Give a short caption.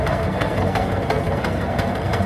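Sabb Model G single-cylinder marine diesel running steadily at about 360 rpm, an even, unchanging knock of slow firing strokes.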